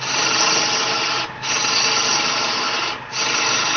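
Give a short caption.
A turning tool cutting into a spinning wooden cylinder on a wood lathe, a continuous scraping and shaving sound with the lathe's motor humming underneath.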